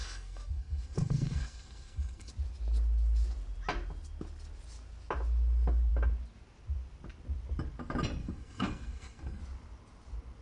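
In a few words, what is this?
impact wrench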